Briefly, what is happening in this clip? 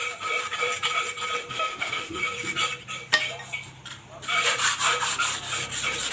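Rapid hand scraping and scrubbing on cement flower pots as they are cleaned.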